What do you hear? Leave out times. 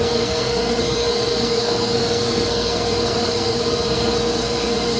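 Table saw running steadily with a constant hum while boards are ripped along the fence.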